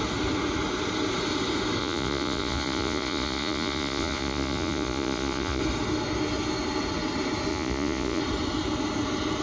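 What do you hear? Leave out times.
Boeing 747-400 Dreamlifter's four Pratt & Whitney PW4062 turbofan engines running at taxi power.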